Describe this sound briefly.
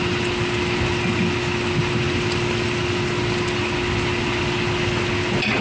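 Steady low hiss of food cooking on a stovetop: diced chicken, cabbage and onion in a hot wok beside a steaming pot of noodle water, with a faint steady hum underneath.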